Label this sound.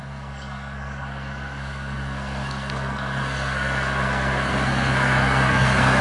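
light aircraft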